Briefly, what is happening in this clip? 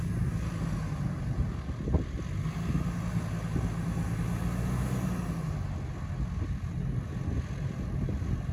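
Mitsubishi Pajero Sport's engine revving up and down several times while the SUV is stuck in soft sand, the driver trying to drive it out.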